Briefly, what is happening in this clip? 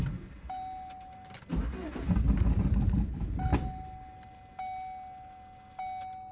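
A cammed Chevy Silverado's LS V8 is cranked. It fires and dies a few times.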